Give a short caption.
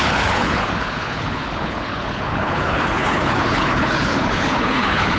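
Boeing 747-8's four turbofan jet engines at takeoff power, a loud continuous jet roar as the airliner takes off and climbs overhead.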